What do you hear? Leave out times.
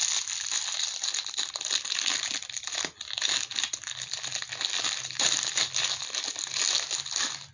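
Clear plastic wrapping crinkling as hands crumple and peel it off a small squishy fidget toy, in long stretches broken by two brief pauses.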